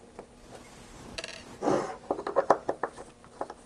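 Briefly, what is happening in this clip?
Screwdriver working screws out of a radio's metal case.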